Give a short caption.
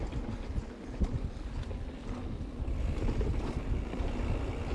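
Wind rushing over the microphone and knobby tyres rolling over a dirt trail as a mountain bike is ridden along at speed, with short clicks and clatter from the bike over bumps.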